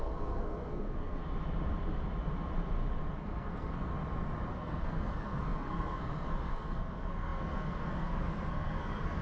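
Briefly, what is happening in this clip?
Steady running noise of an Amtrak passenger car in motion, heard from inside the car: a continuous low rumble of wheels on the rails, with a faint high steady hum over it.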